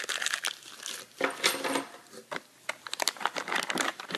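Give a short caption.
Small clear plastic zip-lock bags of screws, bolts and bearings crinkling as they are handled and turned over.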